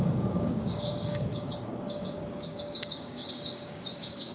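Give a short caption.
Small birds chirping.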